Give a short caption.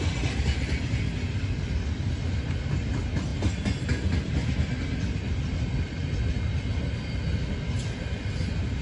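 Freight train of open-top gondola wagons rolling past close by: a loud, steady rumble of steel wheels on rail with continual wheel clatter.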